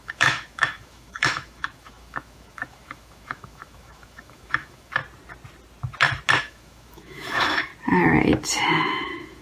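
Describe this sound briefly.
Irregular runs of quick plastic taps and clicks as a small ink pad is dabbed repeatedly onto a stamp on a clear acrylic block to ink it with plum ink.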